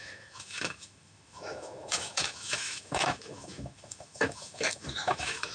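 A few light clicks and taps from a plastic alcohol marker and card being handled on a desk, the sharpest about two and a half seconds in.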